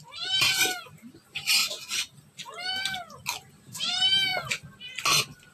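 Domestic cat meowing three times, each call rising then falling in pitch. Short sharp clicks and knocks come in between the calls.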